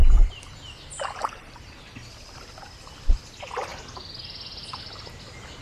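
Wind buffeting the microphone for about half a second at the start, then kayak paddle strokes splashing in the water while a bird sings high, rapid trills. A single low thump comes about three seconds in.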